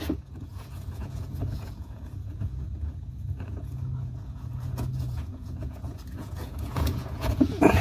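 Nylon webbing strap and plastic buckle of a kayak hip pad being handled and fed through: faint rustling and scraping over a low steady hum, louder near the end.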